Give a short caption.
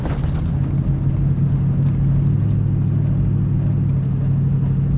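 Inside the cab of a 2011 Toyota Tundra pickup driving slowly over a rough forest road: a steady low engine and road drone whose pitch steps up and down a few times. A handful of sharp knocks and rattles from bumps in the road are scattered through it.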